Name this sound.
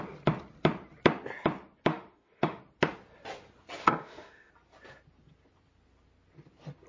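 mallet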